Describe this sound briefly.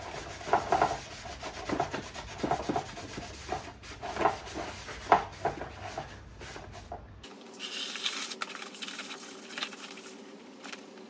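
Hands working on an old plastic tackle box, taking it apart: rubbing and scraping with many small plastic clicks and knocks.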